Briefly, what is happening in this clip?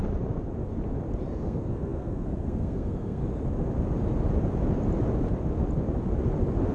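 Steady, loud wind noise on an action camera's microphone from the airflow of a tandem paraglider in flight, a low rushing with no clear tone.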